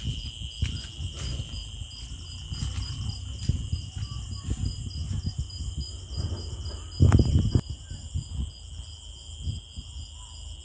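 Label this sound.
insects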